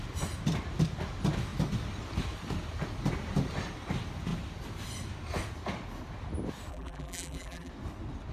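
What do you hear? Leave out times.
South Western Railway electric multiple unit moving along the platform: its wheels clack continuously over rail joints, with a few brief high wheel squeals.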